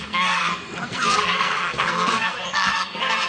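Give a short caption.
A flock of white domestic geese honking almost without pause, many calls overlapping, as they squabble on the water.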